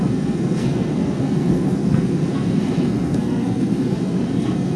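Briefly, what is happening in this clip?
Steady low rumble of a moving commuter train, heard from inside the coach.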